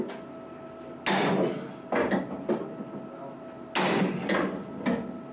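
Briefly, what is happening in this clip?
Hard metal knocks and clanks as steel tools are worked against the aircraft's metal structure to bring the wing box and fuselage bolt holes into line.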